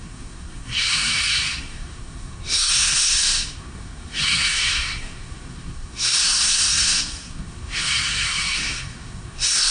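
Bhastrika pranayama breathing: slow, deep breaths drawn in and pushed out through the nose in an even rhythm. Six hissing breaths, each about a second long, alternating softer and louder, with short pauses between them.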